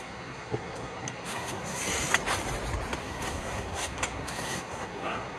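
Steady rush of a shallow stream, with rustling and a handful of sharp clicks in the middle as a person moves about and settles into a folding camp chair.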